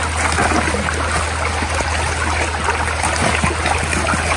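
Shallow stream trickling over a rocky bed, with a few short clicks and knocks scattered through it.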